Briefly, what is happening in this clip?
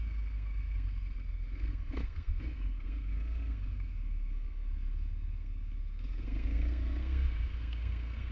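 Dirt bike engine running while riding a rocky trail, pitch rising and falling with the throttle. A few sharp clattering knocks come from the bike over rocks.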